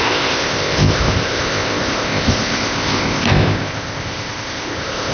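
Heavy rain, a steady hiss, with one dull thump about three and a half seconds in, after which the rain briefly sounds quieter.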